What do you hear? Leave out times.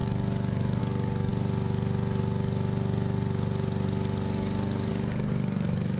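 Small gas lawnmower engine on a robot mower deck running steadily at a constant speed.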